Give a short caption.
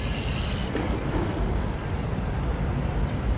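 Steady low outdoor rumble.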